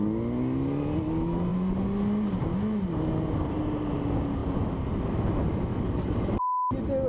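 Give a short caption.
Sports motorcycle engine heard through a helmet camera.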